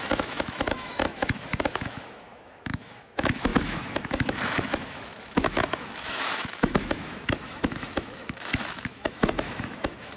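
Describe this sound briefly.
Backyard consumer fireworks going off in quick succession: a dense run of bangs and crackling.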